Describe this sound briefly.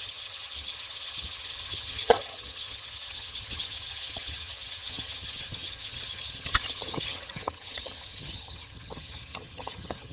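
Oil and halved cherry tomatoes sizzling in a pan over a wood fire in a small camp stove.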